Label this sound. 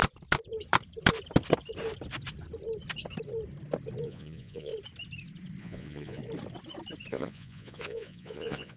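woodworking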